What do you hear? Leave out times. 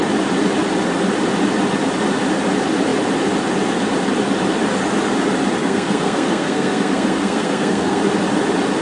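Steady hum and rush of a parked car's air conditioning, heard from inside the cabin.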